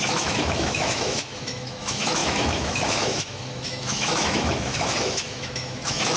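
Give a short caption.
Stamping press running a multi-station stamping die, clattering with metal clinking of the parts.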